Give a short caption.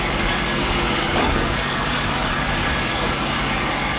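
Robot vacuums, an iRobot Roomba and a Shark ION, running on a hardwood floor: a steady whir of suction motors and brushes as they sweep up confetti.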